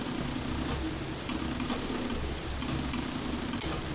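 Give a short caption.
White ballerina slip-on shoe burning.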